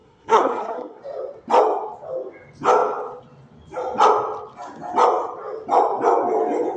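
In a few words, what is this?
dog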